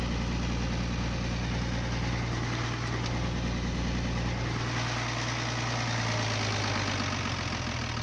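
M35A2 deuce-and-a-half truck's turbocharged multifuel diesel engine idling steadily, hot.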